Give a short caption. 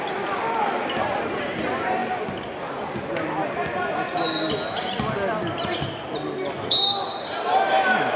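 Live gym sound of a basketball game: a basketball bouncing on the hardwood court and a crowd of spectators talking in the echoing hall.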